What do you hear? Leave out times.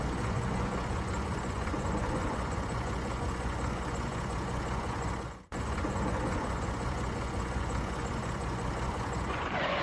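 Tractor engine running.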